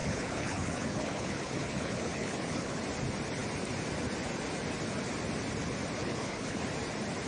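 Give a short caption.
Floodwater pouring over a low concrete causeway and through its culvert in a steady, even rush of water.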